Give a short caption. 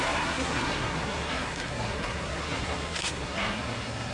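Diesel train running steadily.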